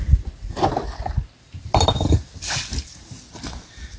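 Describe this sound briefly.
A few sharp knocks and clinks of hard objects at uneven intervals.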